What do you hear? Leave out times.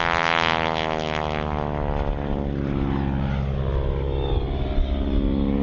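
Propeller biplane's piston engine on a low, close pass.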